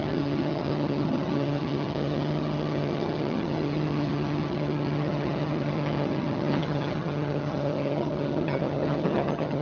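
SANY tracked excavator's diesel engine running steadily under load while its boom and arm lift and swing. A few short knocks come near the end.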